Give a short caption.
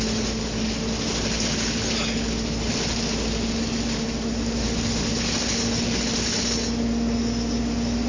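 Minibus cabin on the move at about 40 km/h: the engine's steady drone over a constant low road rumble, with a few brief rushes of hiss.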